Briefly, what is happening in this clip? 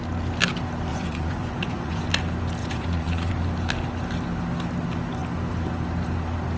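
Dog chewing a raw whole lake herring held in a hand, with a few sharp crunches of fish bone, over a steady low hum.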